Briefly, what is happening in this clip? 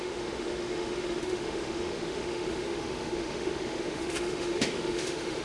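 Steady machine hum with a few light clicks.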